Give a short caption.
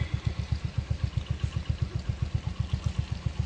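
An engine running steadily, a fast, even low throb with no change in speed.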